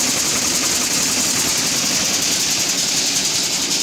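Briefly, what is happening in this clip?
Nut chopping machine running steadily: the motor and its shaking sieve tray make a continuous metallic rattle and hiss as chopped nut pieces shower onto the steel screen.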